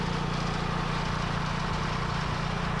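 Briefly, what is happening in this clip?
Allis-Chalmers HD5 crawler's GM two-cylinder two-stroke diesel engine idling steadily, at an even pitch and level throughout.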